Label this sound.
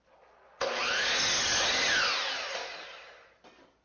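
miter saw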